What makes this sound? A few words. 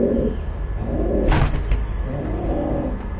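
pigeon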